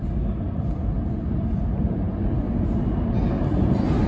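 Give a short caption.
New York City subway express train running through a local station on the far track without stopping.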